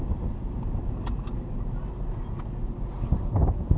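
Steady low rumble of a Volkswagen's engine and tyres heard from inside the cabin while driving slowly, with two light clicks about one and a half seconds in and a few dull knocks near the end.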